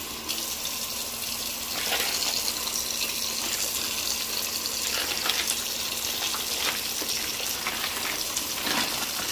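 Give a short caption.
Kitchen tap running into a stainless steel sink as raw lamb breast is rinsed under the stream, with crinkling of the meat's plastic packaging.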